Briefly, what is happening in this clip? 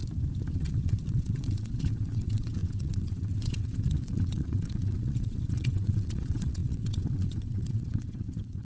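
Wood campfire crackling, with many sharp irregular pops over a steady low rumble.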